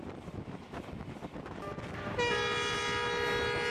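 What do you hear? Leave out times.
Passenger train running at speed, with wheels clattering on the rails.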